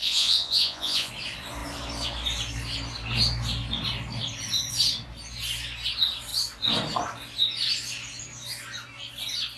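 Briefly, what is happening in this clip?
A flock of goldfinches and canaries chirping and twittering, many short high calls overlapping without pause, over a steady low hum.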